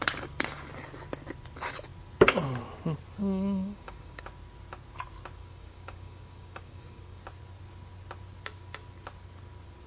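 Light clicks and knocks of small plastic and metal parts handled on a workbench while an HVLP spray gun's cup is filled from a graduated cylinder. A louder clatter about two seconds in trails off in a falling ring, followed by a short low hum, then only sparse light ticks.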